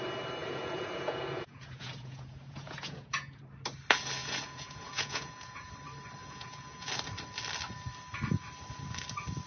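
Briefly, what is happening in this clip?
TIG welding arc on steel chain links: a steady hiss with bursts of crackle that stop and start.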